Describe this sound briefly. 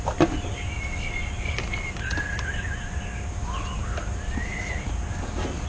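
Small clicks and knocks of hands handling hoses and fittings in a car's engine bay, over a steady low hum.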